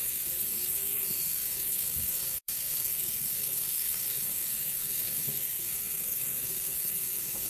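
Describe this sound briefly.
A steady high hiss.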